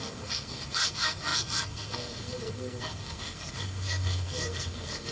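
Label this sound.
pencil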